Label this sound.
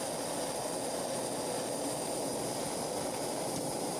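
jet torch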